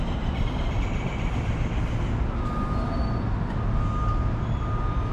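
A vehicle on the move: steady low engine and road rumble, with a faint thin high tone joining about halfway.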